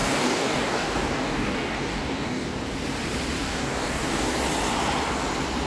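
Steady rushing noise of heavy rain and water, with cars hissing past on the wet road.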